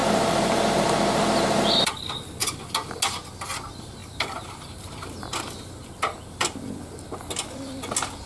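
Excavator engine running steadily, stopping abruptly about two seconds in. Then faint, scattered sharp knocks and clicks from work on the wooden concrete forms.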